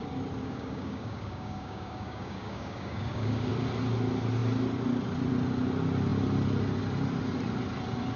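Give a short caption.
Engine noise growing steadily louder.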